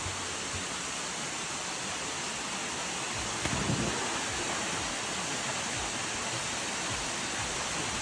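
Steady rush of a waterfall pouring into a rock pool, with a splash of a person jumping into the pool about three seconds in.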